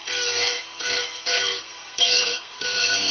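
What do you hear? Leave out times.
Small handheld power tool running in three spells, its motor spinning up and winding down each time.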